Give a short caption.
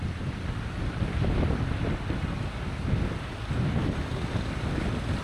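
Wind buffeting an outside-mounted microphone, over a car's tyres swishing through standing floodwater.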